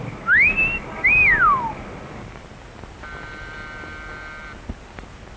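A two-note wolf whistle: the first note rises and holds, the second rises and then falls away. A couple of seconds later, a steady electric door buzzer sounds for about a second and a half.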